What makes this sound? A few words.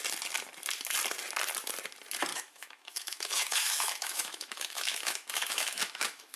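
foil wrapper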